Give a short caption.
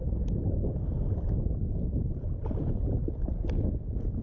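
Wind buffeting the microphone on a kayak at open sea, a steady low rumble, with a couple of short sharp clicks.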